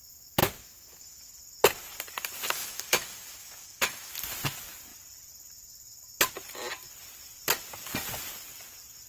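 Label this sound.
insects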